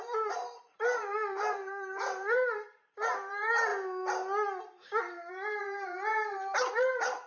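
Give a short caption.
Doberman howling.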